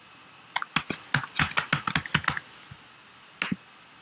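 Computer keyboard keys typed in a quick run of about ten keystrokes as a password is entered, then one more click about a second later as it is confirmed.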